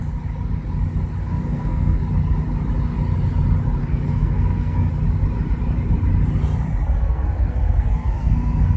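An engine running steadily at idle: a low, even hum that does not change throughout.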